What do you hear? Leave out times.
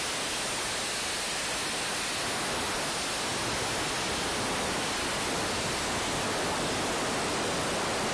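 Soda blaster nozzle hissing loudly and steadily as compressed air and baking-soda media strip paint off a large painted figure; the hiss is high-pitched and unbroken.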